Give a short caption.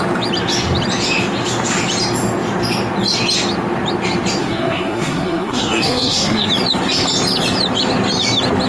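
Chicken chicks peeping: rapid high cheeps, many of them overlapping, over a steady low hum.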